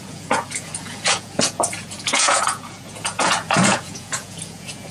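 Makeup brush packaging being handled and opened: an irregular run of plastic clicks and crinkles, with louder crackles about halfway through and again near the four-second mark.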